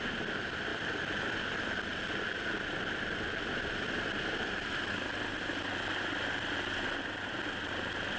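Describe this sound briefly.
Coastguard search-and-rescue helicopter hovering close overhead during a winching, its rotor and turbine noise loud and steady with a thin high whine running through it.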